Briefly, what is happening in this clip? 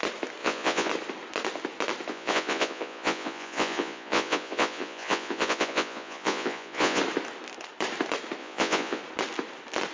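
Fireworks display.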